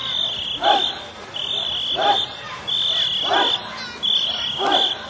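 A pace-setting whistle on a racing dragon boat, blown in a repeating long-then-short pattern about every one and a half seconds, each cycle met by a short rhythmic shout from the paddling crew to keep the stroke.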